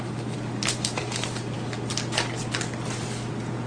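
Soft crinkling and light clicks of a freshly opened trading-card pack's wrapper and cards being handled, in a couple of small clusters, over a steady low hum.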